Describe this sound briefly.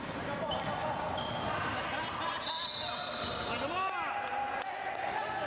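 Basketball game in a gym: the ball bouncing on the hardwood floor and many short, high sneaker squeaks as players run and stop, with indistinct voices of players and onlookers echoing in the large hall.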